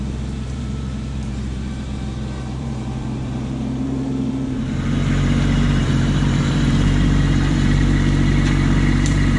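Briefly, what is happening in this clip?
A vehicle engine running steadily at a low speed.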